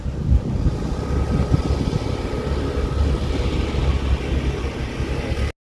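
Small motorcycle engine of a three-wheeled motorbike cargo cart running as it drives past, a steady rumble, with a single sharp knock about half a second in. The sound cuts off suddenly near the end.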